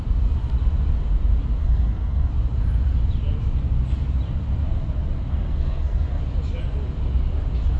Sound effects > Natural elements and explosions
atmospheric sounds of the park, cars driving in the background, birds singing, people talking, foliage rustling , the park in the summer
vehicles, people, background-sound, birds, park